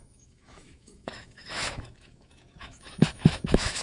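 Light tapping and scratching of a stylus as an arrow is drawn: a single soft click about a second in, a brief stroke, then a quick run of short taps near the end.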